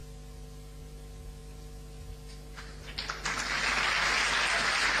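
Audience applause: a few scattered claps about three seconds in, quickly building into loud, steady clapping. Before it there is only a low steady hum.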